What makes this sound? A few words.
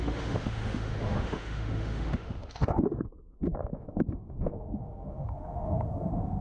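underwater ambience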